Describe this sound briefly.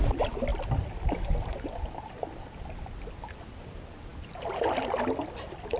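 Canoe paddle strokes in calm creek water.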